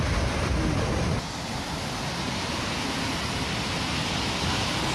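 Surf breaking on a beach, a full steady rushing noise that cuts off abruptly about one and a half seconds in. A quieter, steady rushing background takes its place.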